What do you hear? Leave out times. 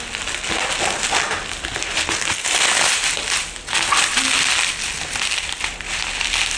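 Plastic packaging film around a parcel crinkling and crackling as it is pulled, cut and torn open by hand, in irregular rustles with sharp crackles.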